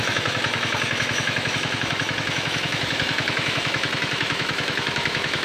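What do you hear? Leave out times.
Small engine of a Quick Capung Metal two-wheel hand tractor running steadily under load as it drags a harrow through wet paddy mud, with rapid, even firing pulses.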